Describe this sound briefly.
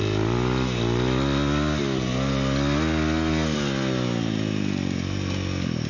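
Dirt bike engine revving up and down over and over, its pitch climbing and dropping as the throttle is opened and closed, with steadier running in between.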